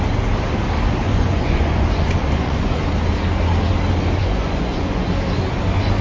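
Steady low rumble of street background noise with faint voices in it.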